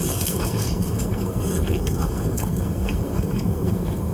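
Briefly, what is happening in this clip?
Close chewing and mouth sounds of someone eating a sushi burrito, with many small wet clicks.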